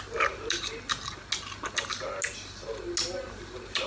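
Someone eating sour raw tamarind, giving sharp, irregular mouth clicks and lip smacks about one or two a second, with faint low murmurs between them.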